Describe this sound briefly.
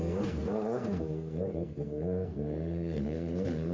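Rally car engines at high revs, one car after another, rising and falling as they shift through the gears.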